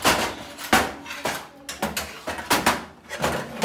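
Removable kitchen-drawer cutlery tray being handled and set back into its drawer: a run of sharp knocks and clattering rattles.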